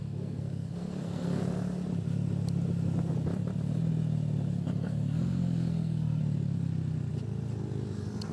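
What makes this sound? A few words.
motorcycle engine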